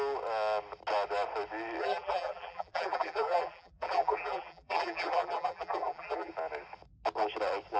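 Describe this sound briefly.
Air traffic control radio voice transmissions received on an AM airband frequency and played through the small speaker of a Yaesu FT-60 handheld transceiver, with a thin, narrow-band radio sound.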